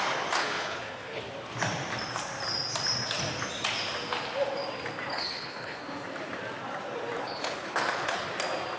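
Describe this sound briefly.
Table tennis balls clicking off tables and bats at many tables at once in a large, echoing sports hall, over a background of voices. Short high-pitched squeaks and pings come and go through the rally noise.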